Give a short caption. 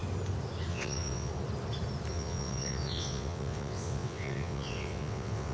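Honeybees buzzing as a low, steady hum during a package installation, with birds chirping in runs of short falling notes.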